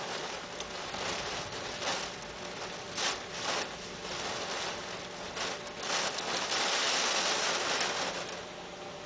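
Heavy rain falling steadily, with a couple of brief knocks about three seconds in and a louder swell of rain around six and a half seconds in.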